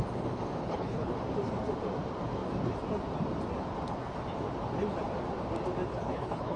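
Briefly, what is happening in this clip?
Electric commuter train running at speed, heard from inside the carriage.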